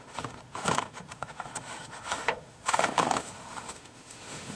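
Metal handle of a flux brush scraping and clicking inside a small plastic container as thick epoxy putty is dug out and scraped onto cardboard, in a few short bouts, about a second in and again around three seconds in.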